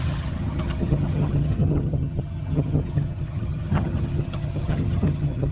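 Wind buffeting the microphone on a boat in a choppy sea, with splashes and knocks of water against the hull. Under it runs a thin, steady whine from the electric deep-drop reel winding the line up from the bottom.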